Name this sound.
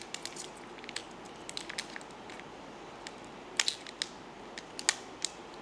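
booster pack wrapper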